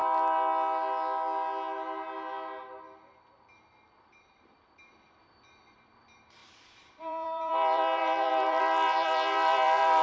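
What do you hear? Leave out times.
Diesel locomotive's air horn sounding the grade-crossing signal: long, long, short, long. The final long blast comes as the locomotive passes close, with loud engine and rail noise under it.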